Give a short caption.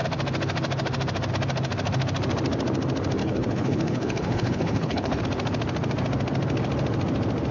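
Small two-bladed helicopter with its rotor spinning at full speed: a steady, rapid, even rotor chop over a low engine drone.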